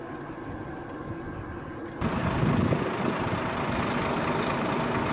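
Heavy diesel trucks idling in a stopped queue, with a steady outdoor rush; the sound jumps louder about two seconds in.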